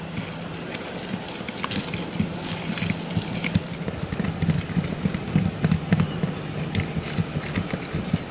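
Chopstick stirring a water-and-candy-powder mix in a small plastic cup: faint soft clicks and taps against the cup wall, busier from about three and a half seconds in.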